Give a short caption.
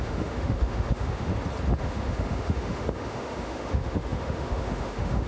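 A golf cart riding along, its rumble mixed with wind buffeting the microphone.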